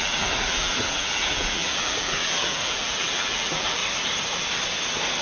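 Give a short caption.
Steady rushing hiss of a narrow waterfall, about 15 m high, pouring down a rock face into its plunge pool.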